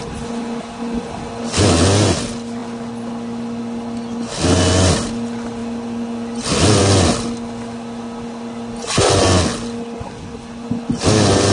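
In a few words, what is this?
sewing machine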